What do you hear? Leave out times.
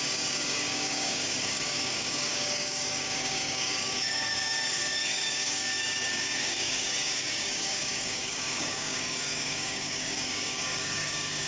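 Woodworking production-line machinery for solid-wood composite doors running steadily: the motors and conveyors of a panel-processing machine hum and hiss as door panels feed through onto roller conveyors.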